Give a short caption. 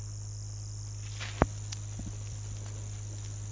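Vinyl record surface noise in the lead-in groove: a steady low hum and hiss with scattered clicks and pops.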